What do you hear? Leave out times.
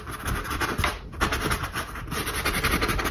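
A small paintbrush scrubbing acrylic paint onto canvas: a dry, scratchy bristle-on-canvas rustle made of many quick short strokes.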